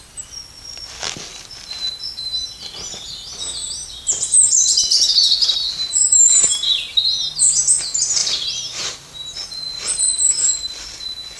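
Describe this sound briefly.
Songbirds singing in woodland: overlapping warbling trills and chirps, with a few faint knocks and rustles mixed in.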